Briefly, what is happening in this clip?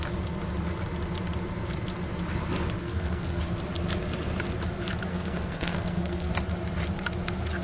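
Red bats crunching mealworms: rapid, irregular crackly clicks of chewing over a steady low hum.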